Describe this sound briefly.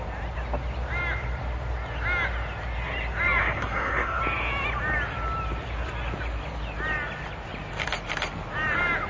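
Birds calling over and over with short, arched calls, often two or three in quick runs.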